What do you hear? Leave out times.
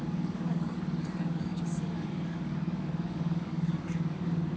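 Steady low drone of a cruise ship's machinery, with an even throb.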